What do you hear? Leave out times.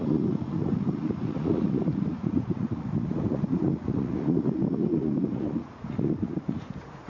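Hoofbeats of a horse cantering on grass.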